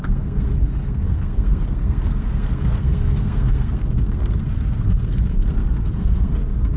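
A thunderstorm heard from inside a car: a steady, uneven low rumble of wind and storm against the car, with a faint steady hum under it and a single small click a moment in.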